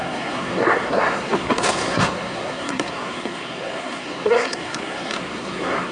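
Young puppies squeaking and whimpering briefly now and then as they nurse and scramble over their mother, with a few sharp clicks around the middle.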